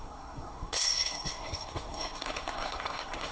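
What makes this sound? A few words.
disc golf basket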